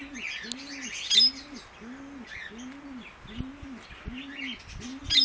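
A dove cooing in a steady series of about ten low coos, each rising and falling in pitch, a sound that is likened to a cow's moo. Small cage birds chirp faintly and higher up at the same time.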